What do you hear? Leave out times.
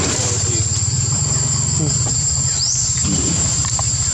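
Insects keep up a steady high-pitched drone, with a few short rising chirps over it. A low steady hum runs underneath, and there are a few soft rustles in the dry leaf litter.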